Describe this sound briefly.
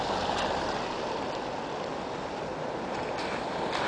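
Cars driving over wet cobblestones and tram rails, the tyre noise swelling and fading several times as vehicles pass, with a few brief light knocks.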